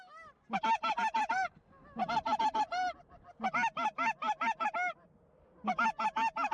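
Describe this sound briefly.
Snow goose calls.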